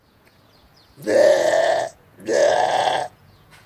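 A person's voice making two drawn-out, wordless vocal noises, each a little under a second long, the second starting about half a second after the first ends.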